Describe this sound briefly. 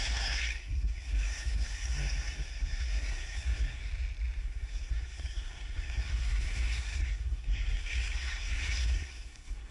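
Wind buffeting a camera microphone while skiing downhill, a constant low rumble, with the hiss of skis scraping over packed snow swelling and fading with each turn and a few light knocks.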